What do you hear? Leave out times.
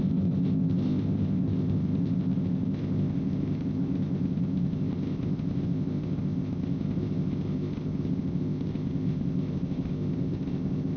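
Jet airliner's engines at takeoff thrust, with the wheels rumbling on the runway, heard from inside the cabin during the takeoff roll: a loud, steady low rumble.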